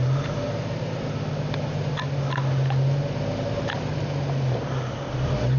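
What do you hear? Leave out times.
Chevrolet Trailblazer engine running at low crawling speed, a steady low hum that rises and falls a little with the throttle, while sharp clicks and knocks of stones sound under the tyres on a rocky trail.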